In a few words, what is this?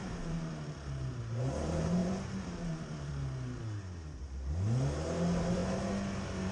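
car engine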